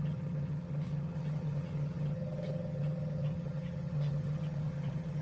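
Car engine idling steadily, a constant low hum with no electrical load on the alternator.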